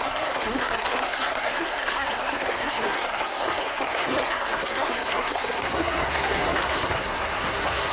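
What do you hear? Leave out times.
Shallow river running over pebbles, a steady soft rippling of water, with a few small clicks scattered through it.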